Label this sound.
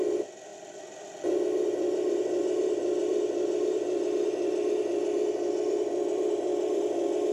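RC tank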